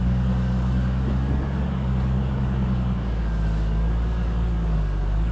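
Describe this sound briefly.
Off-road 4x4's engine running at low revs while crawling over a rocky trail, its pitch rising and falling with the throttle, with a few sharp knocks along the way.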